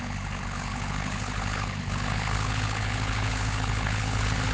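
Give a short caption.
Ursus C-4011 tractor's diesel engine running steadily while driving across a sloping field, growing steadily louder as it comes closer.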